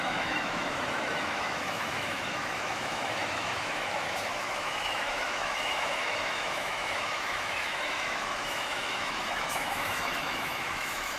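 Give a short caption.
Container wagons of a freight train rolling past at close range: a steady noise of steel wheels on rail.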